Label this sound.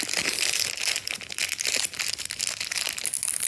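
plastic bag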